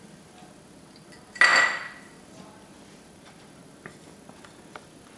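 A ceramic dinner plate clinks once, sharply, about one and a half seconds in, with a short ringing tone. A few faint small clicks follow as the plate is handled.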